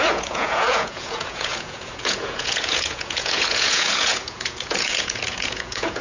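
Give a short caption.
Zipper on a soft-shell sunglasses case being pulled open.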